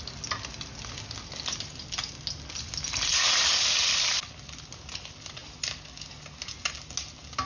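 Oil sizzling and crackling as a Spanish mackerel (batang) fish steak shallow-fries in a stainless steel wok. The sizzle swells loudly for about a second around three seconds in. It cuts off suddenly near the end, leaving near quiet with one click.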